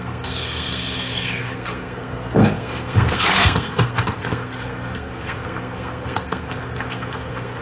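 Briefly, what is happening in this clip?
Aerosol contact cleaner hissing through an extension straw into the interface's control potentiometers and jacks in two short sprays.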